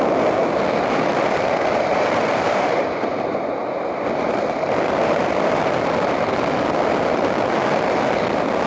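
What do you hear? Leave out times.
Steady rush of airflow over the camera microphone in paraglider flight.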